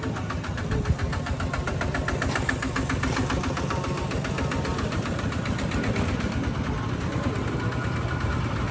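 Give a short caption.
A two-wheel walking tractor's diesel engine running steadily at idle, with a rapid, even beat.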